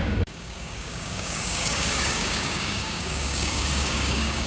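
Heavy rain falling on puddled asphalt, a steady even hiss. About half a second in, a louder, deeper rumble cuts off abruptly, and the hiss swells in over the next second. A low hum joins near the end.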